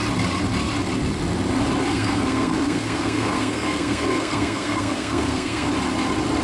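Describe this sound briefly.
Reciprocating saw (sawzall) cutting through a sheet of metal camper siding, running steadily.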